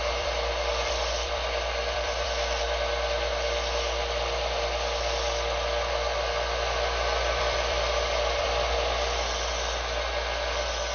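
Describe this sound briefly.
Small benchtop belt sander running with a steady motor hum, while something is held against the moving belt in repeated passes. The hissing grind rises and falls with each pass.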